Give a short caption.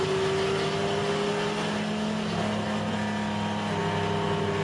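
Race car engine heard from inside the cabin, running at high revs on track.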